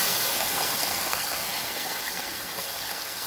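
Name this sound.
frying food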